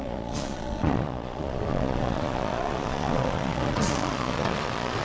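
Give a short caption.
A Vekoma suspended looping coaster train rolling slowly along its overhead track through the station, with a steady rumble and several sharp clanks.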